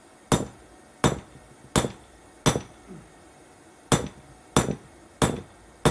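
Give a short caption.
A hand hammer strikes red-hot steel from a car coil spring on a round steel anvil block set on a wooden stump. About two dozen sharp, ringing blows come in bursts of two to five, with short pauses between.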